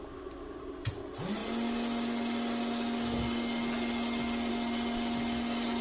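A click about a second in, then an LX200 Classic RA drive's DC motor and gearbox spinning up within half a second to a steady whine at full speed. The drive is in runaway: it runs flat out without being commanded, because its encoder signal is out of adjustment.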